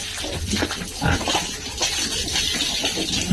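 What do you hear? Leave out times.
Water from a hose splashing over pigs and the wet pen floor.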